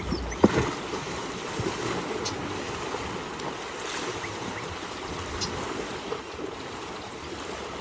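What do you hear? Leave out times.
Steady sloshing and splashing of water as a herd of African bush elephants bathe and swim, with a few short sharp knocks.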